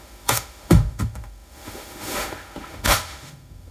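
A few sharp knocks and thuds, the loudest about three seconds in.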